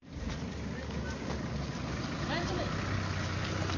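Steady low rumble of vehicle traffic, with faint voices in the background.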